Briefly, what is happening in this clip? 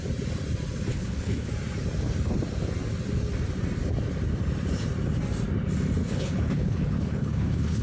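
Vehicle driving across open desert sand: a steady low rumble of engine and tyres, with wind buffeting the microphone.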